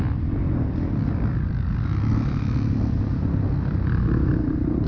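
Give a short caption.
A motocross bike's engine heard from on board while racing. The pitch rises and falls over and over as the throttle is opened and closed.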